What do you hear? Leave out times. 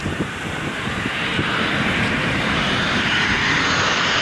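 F-15J fighter's twin turbofan engines on landing approach, growing steadily louder with a high whine.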